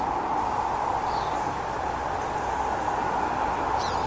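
Steady outdoor background noise on an open golf course, a low hiss or hum, with a couple of faint bird chirps.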